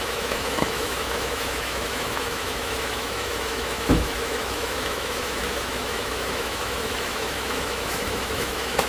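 Pot of seasoned oxtails sizzling on the stove, a steady even hiss, with a few light knocks of a utensil or pot now and then.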